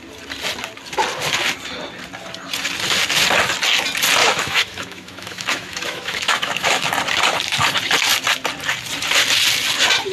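Fibrous husk being torn and pulled off a sprouting coconut by hand: a run of irregular, dry ripping and crunching scrapes, loudest about four seconds in.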